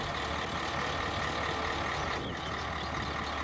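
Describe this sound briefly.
Diesel engine of a three-axle dump truck running steadily while the hydraulics raise its tipper body, a constant low hum under an even hiss.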